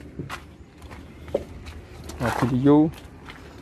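A man's voice saying one drawn-out word about halfway through, over a low steady background hum with a few faint taps.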